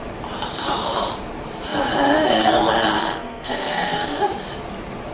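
A man's rasping, snore-like breathing through an open mouth, four drawn-out breaths, imitating the labored breathing of a dying person.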